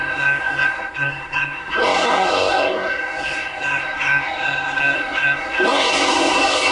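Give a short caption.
Railroad grade-crossing bell ringing steadily in a regular pulse throughout.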